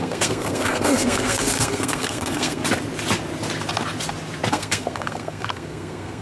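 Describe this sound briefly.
Camera handling noise.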